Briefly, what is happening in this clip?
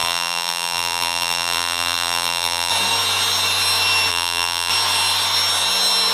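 Dual-action machine polisher running steadily with a steady motor whine and hum, its white foam finishing pad buffing an alloy intake plenum during the final finishing-polish stage.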